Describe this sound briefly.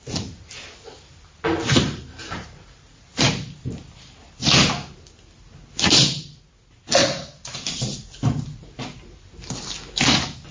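Hands squeezing, stretching and folding a large mixed slime studded with sprinkles, making irregular squishes and sticky pops, a few louder than the rest.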